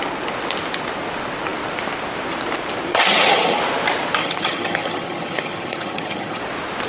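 A single rifle shot about two and a half seconds in, its report echoing and fading over about a second, with a few faint ticks before and after.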